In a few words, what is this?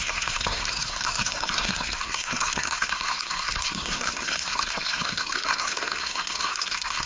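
siphon pipe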